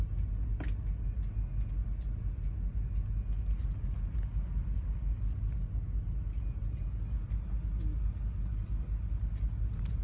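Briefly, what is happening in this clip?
Steady low rumble of a container ship's engines and machinery, heard from the bridge, with a few faint clicks.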